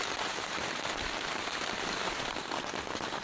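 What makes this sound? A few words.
rain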